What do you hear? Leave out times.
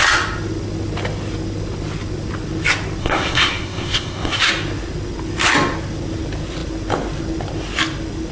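Steel plastering spatula spreading and scraping wet mortar on a wall corner.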